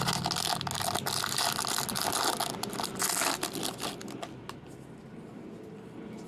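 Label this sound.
foil wrapper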